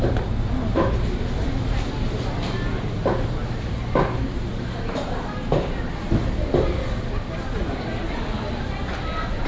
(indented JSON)
{
  "title": "Ln., Sec., Jiahou Rd., Houli Dist. - Small traditional markets",
  "date": "2017-01-22 09:57:00",
  "description": "Small traditional markets",
  "latitude": "24.31",
  "longitude": "120.72",
  "altitude": "236",
  "timezone": "GMT+1"
}